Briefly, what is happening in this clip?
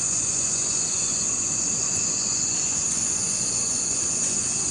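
A steady chorus of insects in the forest: one continuous high trill with a weaker pulsing trill below it, and a few faint clicks.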